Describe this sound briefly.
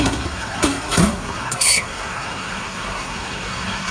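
Metal toolbox drawers and compartment doors on a utility truck body being opened and shut: scattered sharp clacks and latch clicks and one short squeal, over the steady idle of a 6.0 Power Stroke V8 diesel.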